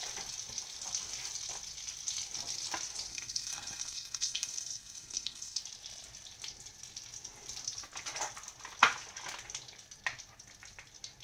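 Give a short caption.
Butter sizzling in a frying pan.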